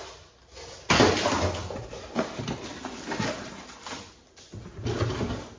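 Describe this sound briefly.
Cardboard box and packaging rustling and scraping in irregular bursts as a boxed RC truck is lifted out.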